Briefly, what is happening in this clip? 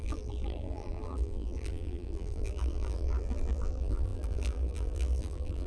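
Hens clucking faintly in the background over a steady low rumble, with scattered light clicks.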